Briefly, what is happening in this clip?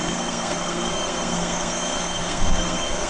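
Rainforest insects droning on a steady high pitch over the rush of a shallow, rocky river.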